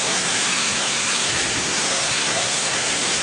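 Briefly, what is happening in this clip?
Waterfall rushing: a steady, dense roar of falling water.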